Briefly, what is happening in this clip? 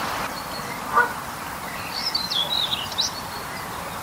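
Common whitethroat singing.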